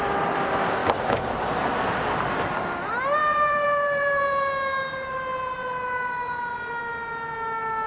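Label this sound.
siren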